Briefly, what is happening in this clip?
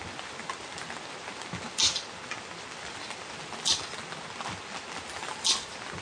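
Heavy water drops tapping one at a time at irregular intervals, about eight sharp taps over a light patter, like drips falling onto a tent or tarp during rain.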